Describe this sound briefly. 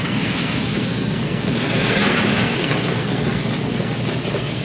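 Pickup truck engines running under load during a strap recovery, as a stuck two-wheel-drive Ford F-150 is towed backward out of soft ground.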